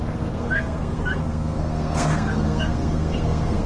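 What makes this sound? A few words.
car interior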